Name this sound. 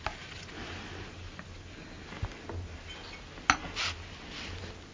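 cutlery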